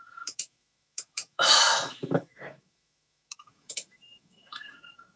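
Scattered computer mouse clicks, about a dozen, with a breathy exhale into the microphone about one and a half seconds in, the loudest sound here.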